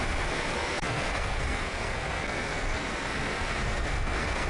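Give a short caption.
Wind buffeting an outdoor microphone in a treetop: a steady, loud hiss with a deep rumble underneath.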